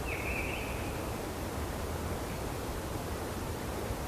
Saarjõe, Estonia, windy evening in the forest
Mistle Thrush, Blackbird, forest, spring